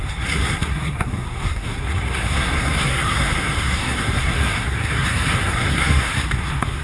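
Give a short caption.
Wind rushing over the microphone of a camera mounted on a land yacht's mast while the craft sails.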